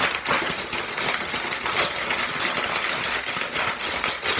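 Plastic MRE heater bag and meal pouch crinkling and rustling in the hands, a dense run of small irregular crackles, as the pouch is pushed into the flameless ration heater after water has been added.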